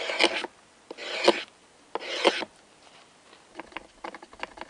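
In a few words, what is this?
drawknife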